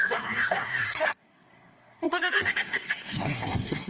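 A person laughing in rapid, repeated bursts, starting about one and a half seconds in after an abrupt cut and a brief quiet gap.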